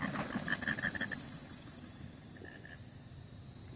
Sound effects > Animals
Water Birds - Anhinga; Croak and Flapping Wings
An anhinga, otherwise known as an American darter, flies away to another pond while vocalizing. Recorded with an LG Stylus 2022 at Hawk's Point Golf Course in Vidalia, Georgia, United States.
nature, snakebird, darter, croak, flap, swamp, wing, wetland, bird, anhinga, fly